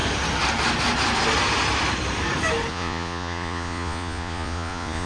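Heavy loaded dump truck's diesel engine running with a steady low rumble, mixed with tyre and road noise as it drives on a dirt road.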